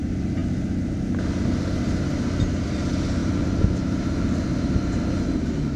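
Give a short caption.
Vibratory pile hammer and its engine-driven power unit running while driving a concrete sheet pile.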